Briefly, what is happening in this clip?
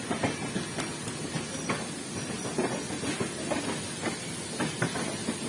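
Passenger coach wheels rolling with a steady rumble and irregular clattering as they cross rail joints and points.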